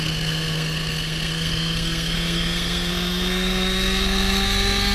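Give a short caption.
Nitro RC helicopter's O.S. 50 SX Hyper two-stroke glow engine running, with a high rotor-gear whine.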